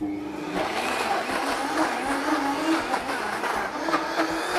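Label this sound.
blender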